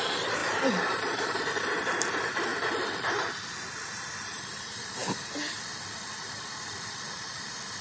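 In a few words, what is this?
hiss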